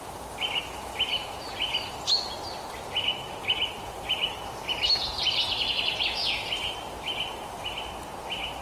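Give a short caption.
Outdoor nature ambience.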